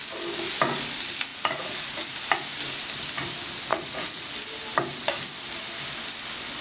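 Chopped onion, green chilli and ginger-garlic sizzling in oil in a nonstick frying pan as a spatula stirs them. There is a steady sizzle, with a sharp click of the spatula against the pan every second or so.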